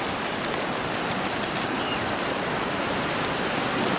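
Rain falling steadily: an even hiss with a few sharp ticks of drops.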